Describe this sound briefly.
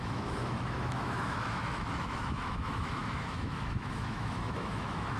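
John Deere 750 compact tractor's three-cylinder diesel running steadily at mowing throttle, about 2,300 rpm, with its 5-foot finishing mower driven off the PTO at 540 rpm.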